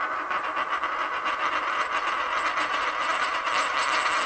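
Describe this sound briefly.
A silver dollar spinning and wobbling down on a wooden tabletop: a fast, even rattle of the coin's rim against the wood over a steady metallic ring.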